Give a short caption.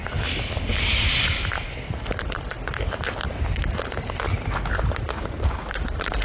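Sulphur-crested cockatoos husking and crunching seeds. Their beaks give irregular sharp cracks and clicks, with rustling in the seed trays.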